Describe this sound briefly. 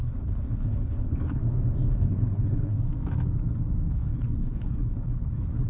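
Hyundai Creta 1.5-litre four-cylinder petrol engine and tyre noise while driving, a steady low rumble with scattered light knocks and clicks.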